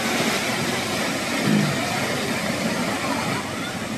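Steady rush of a waterfall, an even roar of falling water, with a brief faint voice about halfway through.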